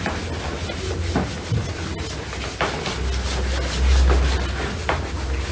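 Whiteboard eraser wiping marker off a whiteboard: faint rubbing strokes with a few light taps.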